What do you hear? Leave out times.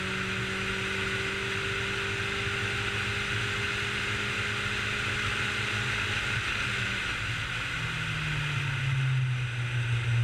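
Honda CRX race car's four-cylinder engine under hard acceleration.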